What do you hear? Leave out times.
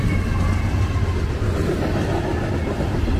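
Norfolk Southern freight train's tank cars and covered hoppers rolling past close by: a loud, steady rumble of steel wheels on the rails.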